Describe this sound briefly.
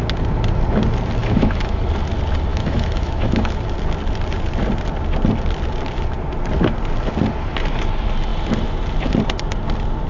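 Car cabin noise from a moving car.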